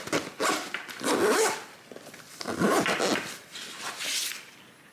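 Zipper of a padded DJI drone shoulder bag being pulled closed in about four rasping strokes, the strongest about one and a half and three seconds in.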